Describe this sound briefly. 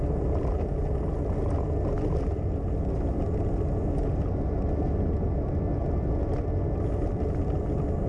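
Steady, loud wind rumble on a moving action camera's microphone, with a steady low hum underneath.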